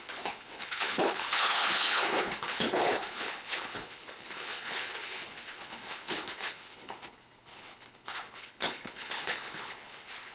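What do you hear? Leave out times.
Hands handling a nylon plate carrier and chest rig while fitting plastic Swift Clips: irregular rustling and scraping of the fabric and webbing.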